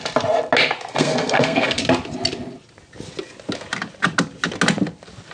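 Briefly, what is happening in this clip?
Off-camera handling of cables and a plug.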